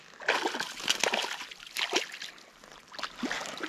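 Water splashing and sloshing in uneven bursts.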